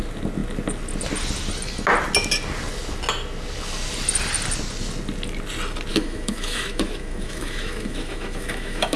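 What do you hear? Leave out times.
A metal spoon clinking against a glass saucepan and small bowls while seasoning and stirring soup: a handful of sharp clinks.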